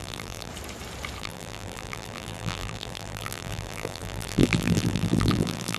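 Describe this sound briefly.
A whole masala-coated fish sizzling and crackling in hot oil in a clay pan.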